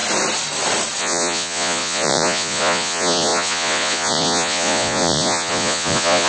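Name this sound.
pressure washer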